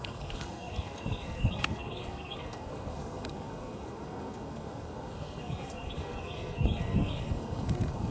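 Outdoor wind noise on the microphone, growing louder with gusts near the end. Over it a bird calls twice, each time a quick series of about six short high notes.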